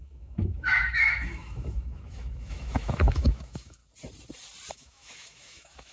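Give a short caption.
A person crawling over attic joists and insulation while working a catch pole: irregular rustling and scraping with low handling rumble.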